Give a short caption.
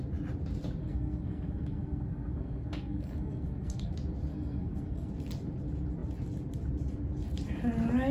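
A knife cutting through capped wax honeycomb along a wooden frame: faint, soft squishing and scattered small clicks over a steady low hum.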